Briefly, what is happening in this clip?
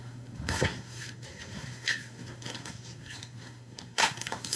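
A handful of short, sharp clicks and taps from paper and art supplies being handled on a worktable.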